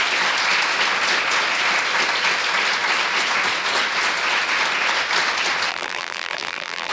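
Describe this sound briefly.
A lecture-hall audience applauding steadily and at length.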